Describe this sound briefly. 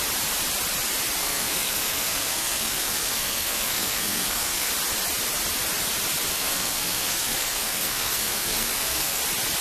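Steady, unchanging rushing hiss of a waterfall, weighted toward the high end.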